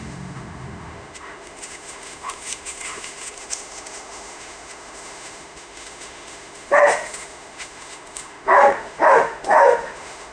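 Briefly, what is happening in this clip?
Dog barking in short single barks.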